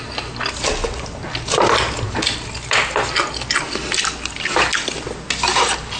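Close-up chewing of a mouthful of hamburger steak in sauce: irregular wet mouth sounds, mixed with a few light clinks of a fork and chopsticks against a stainless steel bowl.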